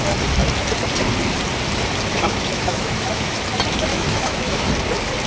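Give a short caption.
Heavy rain falling steadily, a dense, even hiss.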